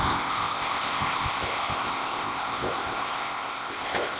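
Cone-shaped ground fireworks fountain spraying sparks with a steady rushing hiss, with a faint crack or two near the end.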